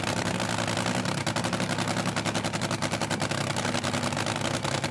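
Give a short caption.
Nitro-burning supercharged engine of an AA/FA fuel altered dragster cackling at a steady idle, a loud, rapid, rough run of firing pulses.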